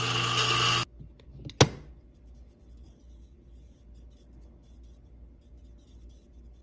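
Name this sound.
coffee grinder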